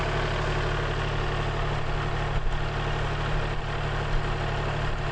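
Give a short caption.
Kubota compact tractor's diesel engine idling steadily.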